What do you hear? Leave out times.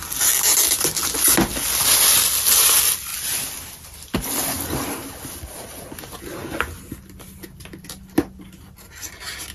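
Handling of a diamond-painting kit's cardboard box and plastic packaging: plastic crinkling and tearing, cardboard sliding and scraping on a table, in irregular short bursts with a few sharp knocks.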